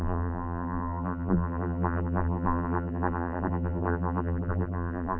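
Electric motor and geared drivetrain of an Axial SCX10 III RC rock crawler whirring steadily as it crawls slowly over rocks, with a few small clicks from the tyres and chassis on the stone.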